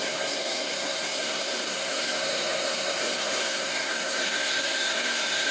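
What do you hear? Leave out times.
Handheld heat gun running steadily, its fan blowing a constant rush of air with a thin, steady high whine on top, as it heats the edges of an iPod Touch's screen to loosen it.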